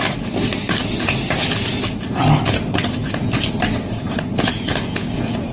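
A deck of tarot cards being shuffled by hand: a run of irregular soft card clicks and flicks.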